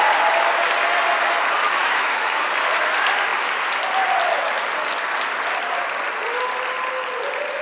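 Audience applauding, the applause slowly dying away, with a few faint voices among it.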